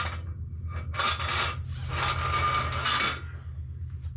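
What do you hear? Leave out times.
Weight plates clanking and scraping as they are handled and loaded onto a barbell: a few sharp knocks.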